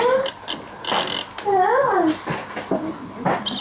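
Two faint, high-pitched cries, each rising then falling in pitch over about half a second, one at the start and one about two seconds in, with a few soft clicks between.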